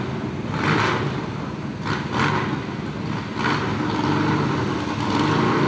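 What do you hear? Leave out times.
V-twin drag-racing motorcycle engine in a D&G chassis: revs falling away after a burnout.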